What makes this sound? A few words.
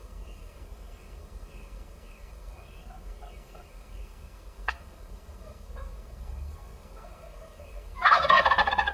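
wild turkey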